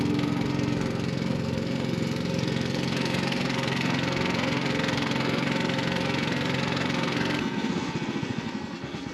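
Outboard motor of a small wooden river boat running steadily under way. About seven and a half seconds in it drops abruptly to a lower, pulsing run as the boat comes in to the bank.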